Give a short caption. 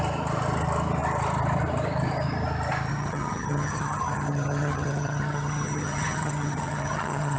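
Organic-waste shredder powered by a small engine, running steadily under load as it chops vegetables into fine shreds.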